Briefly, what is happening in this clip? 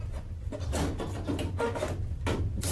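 DeWalt cordless drill drilling into aluminum boat framing.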